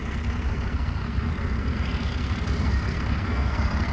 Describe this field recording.
11.01.2014 - Arriving at Cootamundra from Stockinbingal are a pair of 48 class Graincorp engines 48204,48218 on a loaded wheat/grain train.